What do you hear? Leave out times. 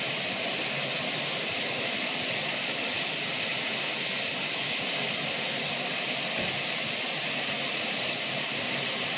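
Steam blowing off from a standing GWR 64xx pannier tank locomotive, most likely through its safety valves: a continuous loud hiss, strongest in the treble, with a faint steady tone beneath it. It does not vary for the whole time.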